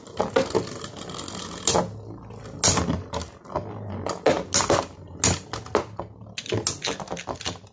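Two spinning Beyblade tops, a Beyblade Burst top and a metal Zero-G top, clacking against each other and the plastic stadium walls in irregular sharp clicks.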